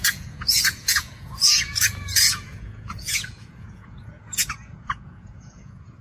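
Macaque screeches: a run of short, harsh squeals, crowded in the first three seconds with a couple more around five seconds in, over a steady low rumble.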